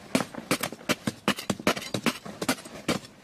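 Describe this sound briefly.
Hand tools scraping and chopping into packed earth: knife and hoe blades cutting and scraping soil. After a quieter stretch.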